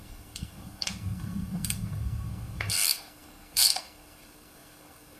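Hand-tool and metal handling noises while the clutch release arm is taken off a Suzuki DR350S: rubbing and a few light clicks, then two sharper scraping clatters about two and a half and three and a half seconds in.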